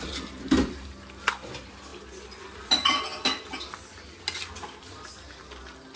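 Metal spoon clinking and scraping against a metal wok as pork and sliced chilies in liquid are stirred, in irregular knocks.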